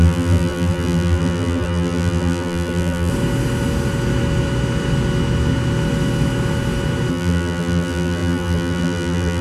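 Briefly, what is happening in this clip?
Diesel locomotive engine running steadily, with a few constant high whining tones over the noise.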